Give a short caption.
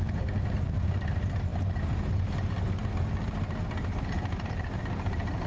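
Tracked armored SWAT vehicle's engine running steadily and loud, a low drone with a faint high steady tone over it.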